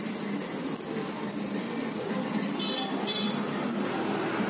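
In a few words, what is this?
vehicle horn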